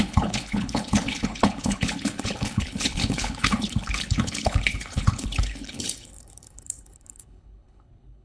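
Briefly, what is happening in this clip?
Pine disinfectant cleaner poured from a gallon jug, splashing steadily onto sponges and suds in a plastic basin.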